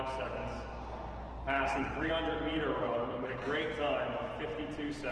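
A man speaking continuously, with a short pause a little under one and a half seconds in.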